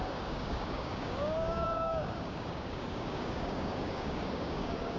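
Whitewater rapids rushing around an inflatable raft: a steady loud roar of churning river water, with wind buffeting the microphone. A short rising-and-falling voice call rings out about one and a half seconds in.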